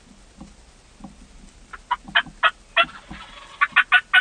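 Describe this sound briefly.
Turkey yelping.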